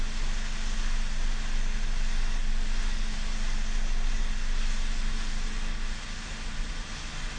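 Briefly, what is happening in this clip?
Motorboat under way: the engine runs with a steady drone while water rushes past the hull and wind buffets the microphone.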